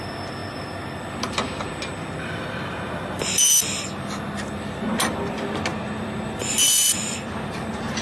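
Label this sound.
laser welder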